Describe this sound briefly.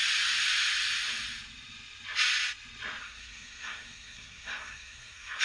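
Steam locomotive sound from a model's DCC sound decoder playing through a small sugar cube speaker.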